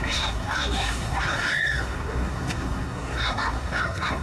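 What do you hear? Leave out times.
Honking bird calls in two bouts.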